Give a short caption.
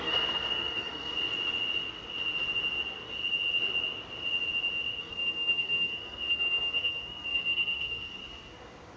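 New York City subway train pulling away down the tunnel.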